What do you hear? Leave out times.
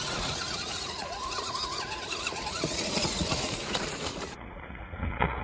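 A 6x6 scale RC rock crawler's electric motor and gear drive whine as it crawls over dirt and stones, the pitch wandering with the throttle.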